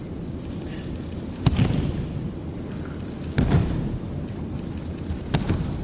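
Aikido breakfalls: a thrown partner's body slapping and thudding onto tatami mats three times, about two seconds apart, each impact echoing in a large hall over a steady background hum.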